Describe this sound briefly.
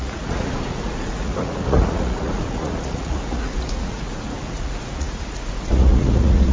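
Steady rain with thunder rumbling several times.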